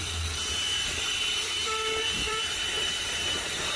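Agaro CV1077 corded handheld car vacuum cleaner running steadily, a high motor whine over rushing air as its nozzle works across a floor mat. Two short beeps sound about two seconds in.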